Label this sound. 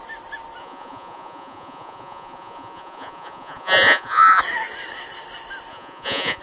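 voice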